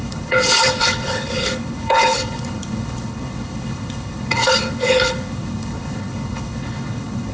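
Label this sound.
spoon and pan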